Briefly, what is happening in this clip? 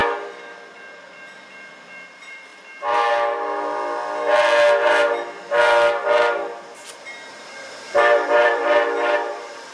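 Amtrak passenger train's locomotive horn sounding for a grade crossing.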